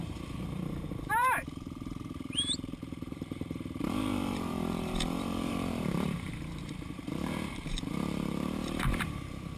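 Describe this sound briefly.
Dirt bike engines running slowly on a tight woods trail, the throttle opening and closing so the engine note rises and falls.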